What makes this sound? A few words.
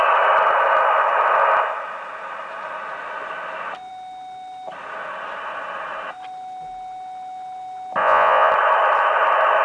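radio receiver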